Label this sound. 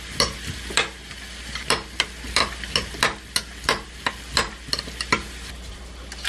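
spoon stirring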